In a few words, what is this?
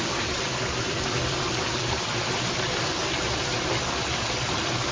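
water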